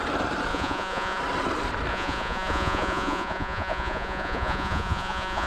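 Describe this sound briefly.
Sur Ron X electric dirt bike riding down a rocky trail: the motor whine rises and falls in pitch with speed over a steady rumble of tyres on loose rock.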